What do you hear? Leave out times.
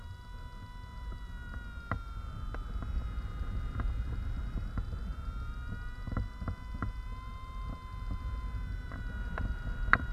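Wind rushing over the microphone in flight under a paraglider.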